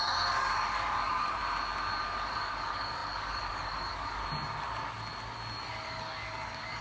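HO scale model passenger train, led by two Rapido F40PH locomotives, running past on the track: a steady motor hum and rolling rumble. It is loudest as the locomotives go by at the start, then fades gradually as the coaches follow.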